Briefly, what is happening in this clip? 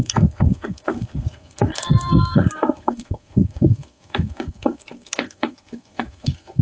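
Palm kernels frying in an aluminium pot over a fire, giving a dense run of sharp crackles and clicks as they release their oil.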